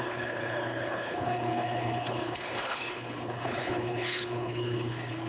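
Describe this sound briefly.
Ironworker running with a steady hum, its note shifting a few times as the machine cycles.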